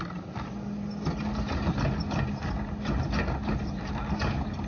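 Rear-loader garbage truck's diesel engine speeding up at the start and then holding steady at raised speed to drive the hydraulic cart tipper, which lifts and dumps a wheeled trash cart into the hopper. Repeated knocks and clatter of the cart and falling trash run over the engine.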